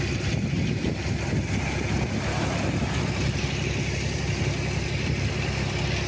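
Tractor engine running steadily at an even idle-like speed, with waves washing on the shore beneath it.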